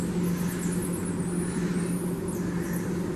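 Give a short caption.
Steady low mechanical hum at a constant pitch, unchanging throughout.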